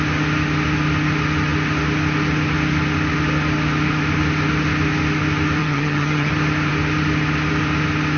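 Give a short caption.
Commercial kitchen ventilation running: a steady mechanical hum with a low drone under an even rush of air.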